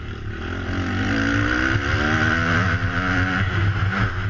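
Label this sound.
motorcycle engine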